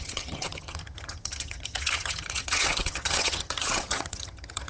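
Clear plastic sticker packaging crinkling and crackling as it is handled, with sticker sheets sliding against it; the crinkling grows louder about halfway through.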